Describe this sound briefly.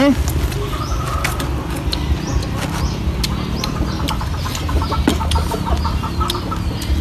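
Chickens calling in the yard.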